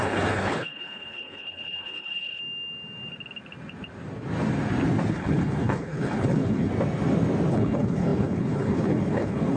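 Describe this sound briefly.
Inside a small propeller plane's cabin: steady engine and propeller noise on the approach.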